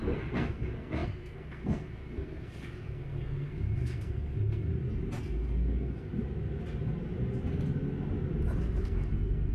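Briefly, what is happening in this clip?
Steady engine and road rumble heard from inside a city bus, with scattered rattles and knocks from the cabin.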